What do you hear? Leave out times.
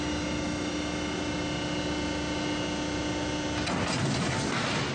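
Rib-type roofing-sheet roll forming machine running with a steady mechanical hum and whine as it forms metal sheet.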